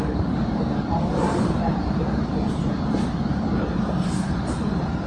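Indistinct chatter of several people in a room over a steady low rumble, with a sharp click right at the start.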